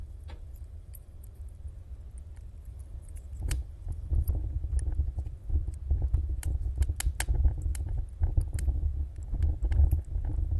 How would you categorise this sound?
Sound effects > Natural elements and explosions